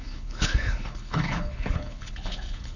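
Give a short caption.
Light handling noise: a few soft knocks and rustles as a car radiator is picked up and moved, over a low steady hum.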